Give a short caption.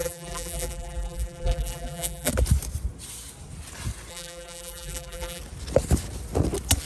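Eggplant plants being handled during harvesting: leaves and stems rustle.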